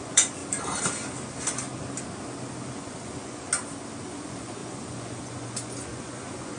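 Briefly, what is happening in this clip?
Metal utensils and a mesh strainer clinking against a glass plate as boiled instant noodles are tipped out and spread: scattered sharp clinks.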